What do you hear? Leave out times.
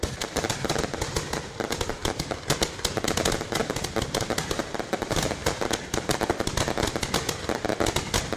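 Fireworks going off a few metres away: a dense, continuous crackle of rapid bangs and pops.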